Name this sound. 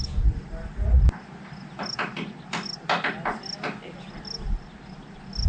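cricket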